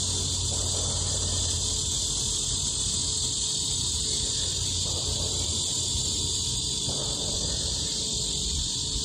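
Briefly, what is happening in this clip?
Steady, high-pitched drone of a summer insect chorus.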